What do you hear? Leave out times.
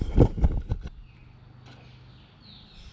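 Handling noise from a handheld camera.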